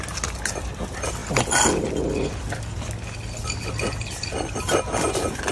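Miniature Schnauzer puppies eating dry kibble from bowls, with a busy patter of crunching and clicks of teeth on food and bowls.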